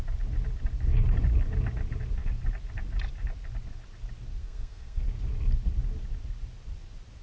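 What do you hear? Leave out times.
Wind gusting on the microphone.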